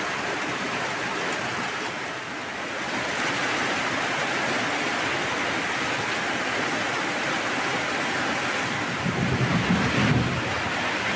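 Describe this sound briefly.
Heavy rain pouring down in a steady, dense hiss.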